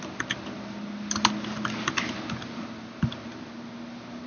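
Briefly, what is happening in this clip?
Typing on a computer keyboard: irregular key taps a few at a time as a short clip name is entered.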